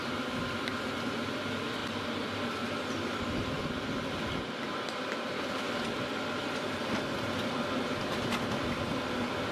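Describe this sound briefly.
Hcalory TB2S 8 kW portable diesel air heater running.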